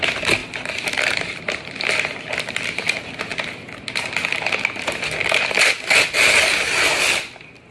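Brown paper courier bag crinkling and crackling as it is handled and pulled open by hand, a dense run of rustles and sharp crackles that stops abruptly shortly before the end.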